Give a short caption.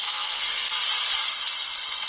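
Trail motorcycle riding over a rough, wet, stony track: running engine with steady rattling and clatter from the bike.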